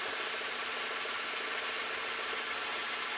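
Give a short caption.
Craftsman Atlas metal lathe running, its chuck spinning while the tool turns down aluminum stock, giving a steady mechanical whir.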